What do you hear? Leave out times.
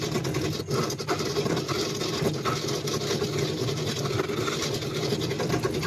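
Power woodworking machine running with its motor humming steadily while the tool scrapes and cuts into wood.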